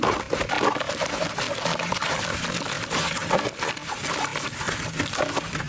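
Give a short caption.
Hands crushing and crumbling gritty charcoal: loud, continuous crunching and crackling. It starts as dry, dusty charcoal breaking apart and goes on with soaked charcoal chunks squeezed and broken up in water.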